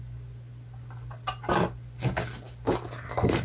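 Paper product card and packaging being handled: quiet at first, then a few short rustles and taps from about one and a half seconds in, the loudest near the end.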